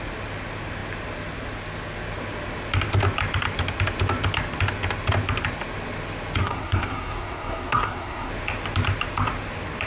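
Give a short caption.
Computer keyboard typing.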